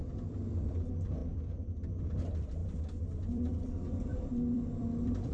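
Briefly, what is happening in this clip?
Diesel engine and hydraulics of a log loader running under load, heard from inside its cab, with a steady low drone and a pitch that rises and falls as the boom and grapple work the logs.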